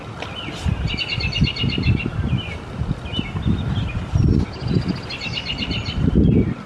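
American Bully dogs play-wrestling up close, giving low grumbling and scuffling sounds in uneven bursts, loudest near the middle and late on. A songbird trills twice in the background, near the start and again near the end.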